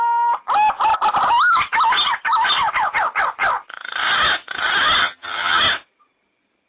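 Green pigeon (punai) call, a recording used as a lure for the birds: a long rising whistle, then a run of quick warbling, gliding whistles, then three harsh, rasping notes of about half a second each.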